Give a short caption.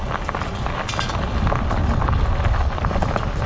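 A folding electric bike rolling over a gravel track: a steady crunch and crackle of stones under the tyres, with wind buffeting the microphone.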